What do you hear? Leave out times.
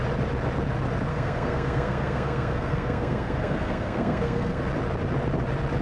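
Steady drone of a large car ferry's diesel engines and propellers working as the ship pulls away from its berth, a constant low hum and a steady mid tone over the rushing noise of churned water.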